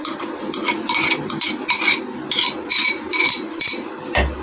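Metal spoon scraping and clinking against a glass bowl as soaked sago pearls are pushed out into a steel mixer-grinder jar: a quick run of clicks and scrapes, about three a second. A dull thump near the end.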